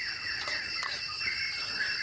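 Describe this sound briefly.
Birds chirping in rapid, overlapping calls, with brief pauses, over a steady high-pitched hum.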